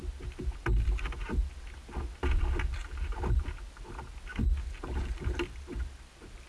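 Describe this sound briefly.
Canoe being paddled: irregular paddle strokes splashing and dripping in the water, with knocks against the hull.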